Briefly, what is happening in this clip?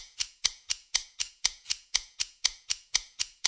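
Vintage mechanical stopwatch ticking: fast, even, crisp ticks in a steady unbroken rhythm.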